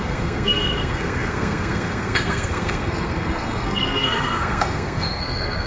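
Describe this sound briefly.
Busy city street traffic: a steady rumble of passing vehicles.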